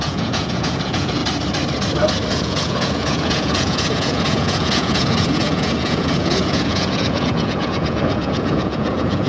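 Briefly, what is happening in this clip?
A steam locomotive working hard as its train approaches and passes, a dense steady rush of steam and exhaust.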